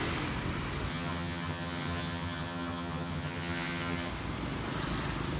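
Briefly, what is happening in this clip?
City street traffic: vehicle engines running close by, with several vehicles going past.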